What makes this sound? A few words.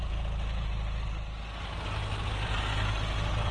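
bulldozer engine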